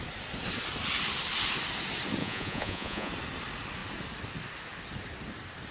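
Outdoor wind buffeting the microphone with a low rumble, over a steady rushing hiss that swells louder for about two seconds, starting about half a second in.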